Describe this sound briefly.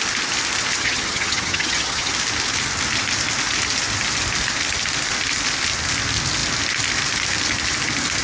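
Steady rain falling on a paved street and trees: a constant hiss with scattered sharp ticks of single drops.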